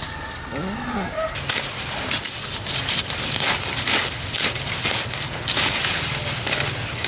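A few short clucking calls from chickens about half a second in, then a long run of irregular rustling and crackling.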